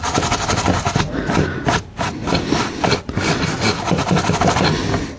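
Toothbrush bristles scrubbing a circuit board around a transistor, wet with paint thinner to clean off solder residue: quick back-and-forth scratchy strokes, pausing briefly a couple of times.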